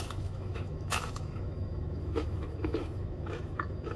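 A crisp fried-corn tostada shell bitten, with two sharp crunches, then chewed with quieter crunching.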